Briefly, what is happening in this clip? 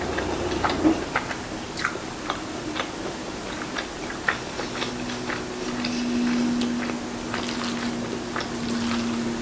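Close-miked chewing and biting of a mouthful of noodles and steak, with many small wet clicks and smacks.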